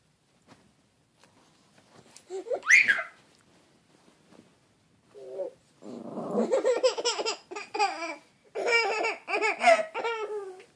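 A dog vocalizing and a baby laughing and squealing. A short rising-and-falling cry comes about 2.5 seconds in, then a longer run of wavering calls from about halfway to near the end.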